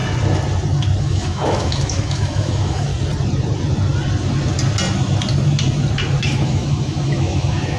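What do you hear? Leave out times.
Hot oil sizzling faintly as breaded potato-and-chicken bites deep-fry in a steel wok, with scattered sharp pops and light clicks of a wire mesh skimmer against the pan. The bites are turning golden and nearly done. A low steady hum sits underneath.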